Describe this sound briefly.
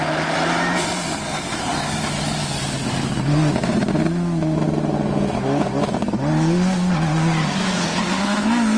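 Rally car engines revving hard through corners, one car after another. The pitch climbs and drops again and again as the drivers shift gears and come off and back on the throttle.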